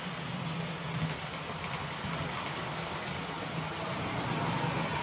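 Model Class 47 diesel locomotive and its coaches running past along the layout's track, a steady running noise with a low hum.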